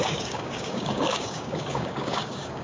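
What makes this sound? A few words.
canoe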